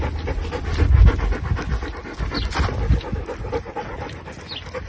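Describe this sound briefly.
A brindle greyhound-type dog panting as it walks, with soft footstep scuffs on a dirt path.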